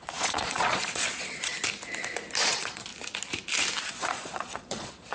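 Clear plastic packaging crinkling as it is handled, with scattered small clicks and one sharper click about halfway through.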